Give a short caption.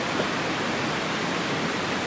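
Mountain river water rushing steadily, an even hiss with no breaks.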